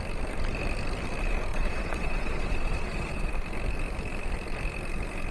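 Wind buffeting the microphone of a moving mountain-bike camera: an uneven low rumble over a steady rush of noise.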